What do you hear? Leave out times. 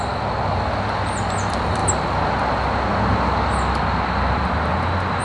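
Outdoor backyard ambience: a steady wash of noise with a constant high insect drone and frequent short, very high chirps.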